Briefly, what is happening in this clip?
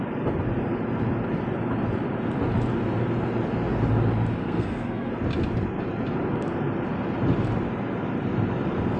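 Steady road noise inside a moving car's cabin: tyres and engine at motorway speed.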